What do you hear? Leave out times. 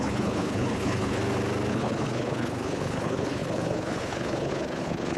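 MBB-Kawasaki BK117-A3 twin-turbine helicopter flying low overhead: steady rotor beat with turbine whine.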